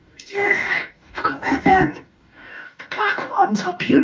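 A woman talking in short phrases in a voice made hoarse by laryngitis; she has lost her voice.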